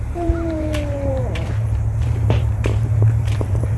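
Footsteps on outdoor ground as a person walks, a few scattered steps, over a steady low hum. About half a second in, one short call lasting about a second falls in pitch.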